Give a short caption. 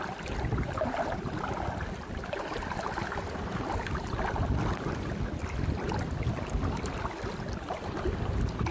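Wind gusting on the microphone in uneven rises and lulls, with small waves lapping against a rocky lakeshore.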